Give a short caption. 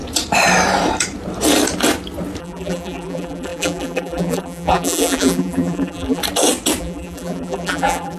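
Thick noodles in spicy sauce being slurped up from chopsticks.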